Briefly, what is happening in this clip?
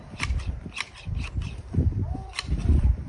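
Okatsune hand hedge shears snipping a shrub.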